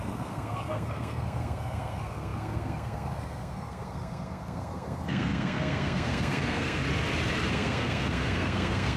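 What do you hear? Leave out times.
Road traffic.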